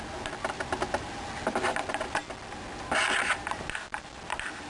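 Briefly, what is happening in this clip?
Close, irregular rustling of a fleece blanket with scattered small clicks and taps as pet ground squirrels shift about in their fabric nest.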